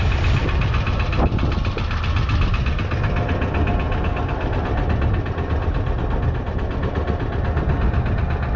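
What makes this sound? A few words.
boat engine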